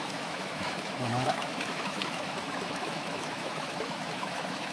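Shallow rocky stream running steadily over stones, with a brief voice about a second in.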